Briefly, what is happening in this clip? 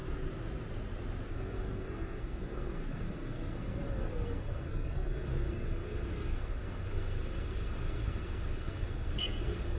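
Steady city street traffic: a low rumble of passing cars and buses.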